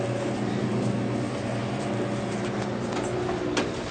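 A steady low machine hum made of several steady tones, with no change in level.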